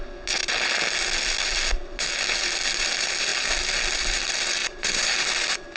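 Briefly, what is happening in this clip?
Stick-welding arc from a 6010 electrode on a Tooliom TL-200T welder at 100 amps. A few short strikes come first.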